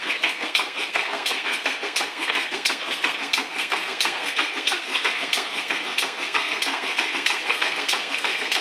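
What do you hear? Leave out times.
Train hauled by GWR pannier tank locomotive 1369 running along the line, its wheels clattering steadily over the track.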